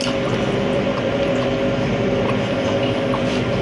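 Wet, squishy chewing of a mouthful of fried pig ears, with a few faint clicks. A steady hum runs underneath.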